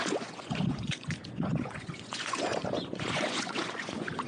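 Footsteps sloshing through shallow muddy floodwater, the shoes sinking into soft mud beneath, in a series of irregular splashes with a couple of duller low thuds.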